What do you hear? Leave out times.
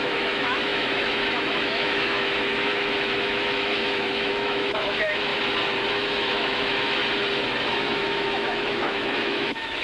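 Steady whine and rumble of aircraft engines heard inside the cabin, with indistinct voices underneath.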